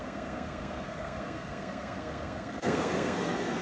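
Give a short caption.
Touchless car wash dryer blowers running overhead, a steady rush of air.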